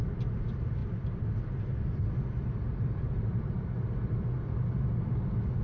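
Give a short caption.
Steady low rumble of road and engine noise inside a moving car's cabin.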